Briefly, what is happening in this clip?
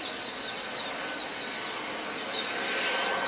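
Outdoor ambience on the sighting footage's own sound.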